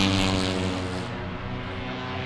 Silverstone Circuit, Towcester, UK - british motorcycle grand prix 2022 ... moto three
british motorcycle grand prix 2022 ... moto three free practice two ... zoom h4n pro integral mics ... on mini tripod ...